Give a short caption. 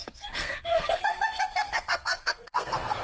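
A person's high-pitched giggling laughter in rapid bursts.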